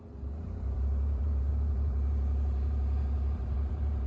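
Deep, steady low rumble inside the cab of a 2001 Mazda Tribute 3.0 V6 SUV as it drives over rough, bumpy ground. The rumble swells about half a second in and eases off near the end.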